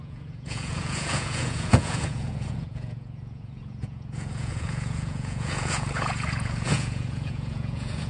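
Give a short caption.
Sandbags handled against a metal irrigation check plate.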